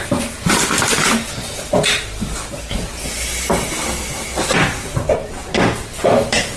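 Hands kneading sticky bread dough on a floured countertop, with scattered soft knocks and a few sharper knocks of kitchenware near the end.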